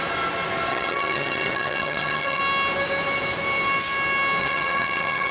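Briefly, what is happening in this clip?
Truck air horns sounding in long, steady blasts, several tones at once, over street traffic noise.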